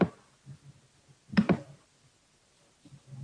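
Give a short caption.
Scattered sharp clicks and knocks, some in quick pairs, in a quiet small room.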